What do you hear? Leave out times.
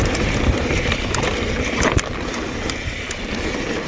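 Mountain bike rolling fast over a dirt trail: continuous tyre noise on dirt and stones with frequent rattles and knocks from the bike over the bumps, and a heavy rush of wind on the microphone.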